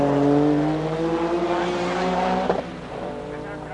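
Porsche 956 race car's twin-turbo flat-six engine running hard as the car pulls away through a corner, its pitch rising slowly. Near three seconds in the sound cuts off abruptly and a quieter, fading engine note follows.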